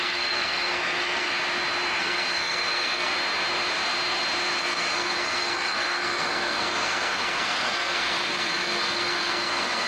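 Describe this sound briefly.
Airbus A330 jet engines running steadily at low power: a high whine over a lower hum and a broad rush of engine noise.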